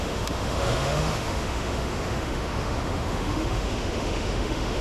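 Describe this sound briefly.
Steady outdoor background noise with most of its weight low down, like wind on the microphone or distant traffic.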